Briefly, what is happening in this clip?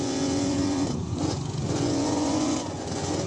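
Small motorcycle engine running.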